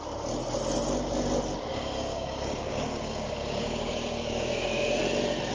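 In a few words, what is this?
truck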